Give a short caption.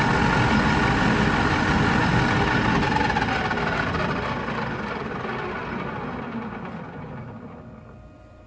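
Colchester Student metal lathe running.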